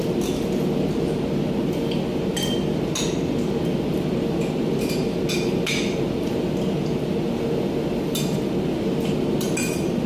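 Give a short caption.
Forks and spoons clinking and scraping against plates at irregular intervals as two people eat, over a steady low hum.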